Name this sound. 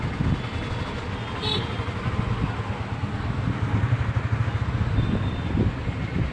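traffic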